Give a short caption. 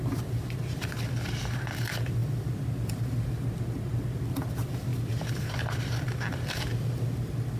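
Small football stickers being peeled off their sheet and pressed onto a paper wall calendar: soft paper rustling.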